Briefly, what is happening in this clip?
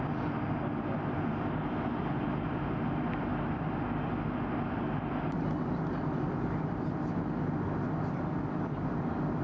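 Steady jet airliner cabin noise heard from a window seat: the even rushing of the engines and airflow past the fuselage, with a constant low hum underneath.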